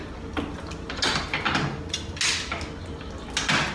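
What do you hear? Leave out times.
Scattered clicks and crackles of seafood shells, snow crab legs and shrimp, being cracked and peeled by hand at the table, mixed with the crinkle of a plastic water bottle being handled and drunk from.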